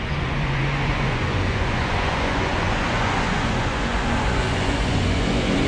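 Vehicle engine noise: a steady rushing hum that grows gradually louder.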